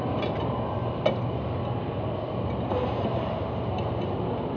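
Steady restaurant dining-room din with a low hum, broken by a single sharp clink about a second in and a few fainter clicks.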